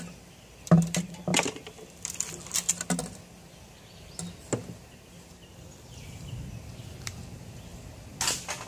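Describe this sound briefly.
Hand saw cutting through a bamboo pole.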